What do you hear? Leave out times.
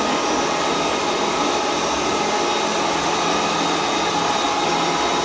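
Ecovacs Deebot 901 robot vacuum cleaner running steadily while it cleans, a continuous whir of its suction fan and brushes with a faint whine, working normally.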